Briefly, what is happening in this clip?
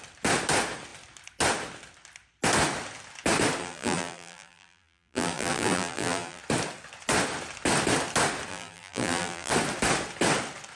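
Rifle fire from several shooters on a firing line: dozens of sharp, irregular shots, some in quick pairs, each with a short echo trailing off, with a few brief pauses between strings.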